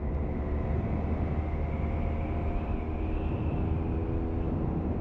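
KTM RC 125's single-cylinder four-stroke engine pulling the bike along at steady speed, its note rising slightly about halfway through and then holding. The exhaust is an Akrapovic with its baffle fitted.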